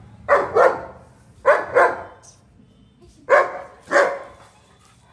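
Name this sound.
dog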